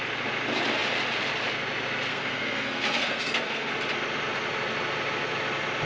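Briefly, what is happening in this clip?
Heavy tow truck's diesel engine idling steadily, with a few short knocks or clanks from the crew working on the recovered minivan.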